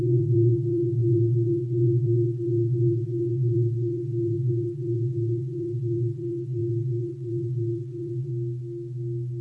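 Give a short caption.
A meditation gong of the singing-bowl kind rings out after a strike, sounding the close of a practice period.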